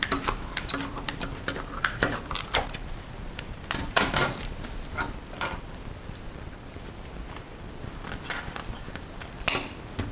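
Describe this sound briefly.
Metal utensils clinking, knocking and scraping on a work table as handmade sugar candy is worked: a run of irregular clicks and clatters.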